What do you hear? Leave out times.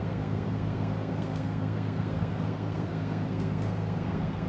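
Steady low mechanical hum.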